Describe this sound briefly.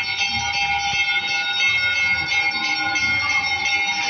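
Temple bells ringing nonstop during an aarti, with many bell tones overlapping in a steady ringing. A low, pulsing beat runs underneath.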